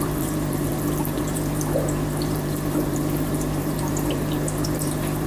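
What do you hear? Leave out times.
Aquarium water trickling and dripping over a steady low hum, with a few faint clicks.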